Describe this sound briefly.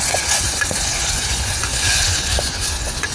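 Chopped red onions sizzling in a stainless steel camping pot over a campfire, stirred with a wooden spoon.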